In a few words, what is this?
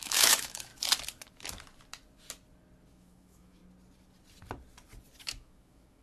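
card pack wrapper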